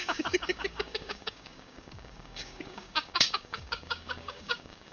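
Two men laughing hard in quick, repeated bursts; the laughter eases off, then breaks out again about three seconds in before dying away.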